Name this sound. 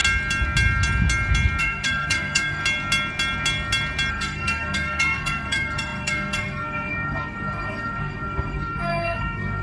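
level crossing bell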